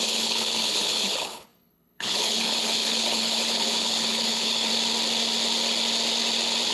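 Electric hand blender with a chopper bowl attachment running, crushing cornstarch (maisena) biscuits into crumbs. The motor cuts out about one and a half seconds in, then starts again about half a second later and runs steadily.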